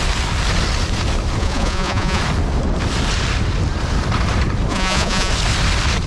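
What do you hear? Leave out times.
Wind buffeting the camera microphone while skiing fast downhill, with skis hissing and scraping over hard, icy snow in surges as they carve turns.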